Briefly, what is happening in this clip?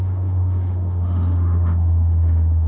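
Shorty Bull growling low and steadily as it hangs from a spring pole and tugs.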